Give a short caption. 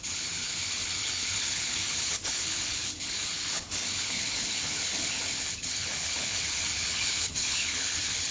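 Gravity-feed paint spray gun hissing steadily on compressed air, with short breaks now and then.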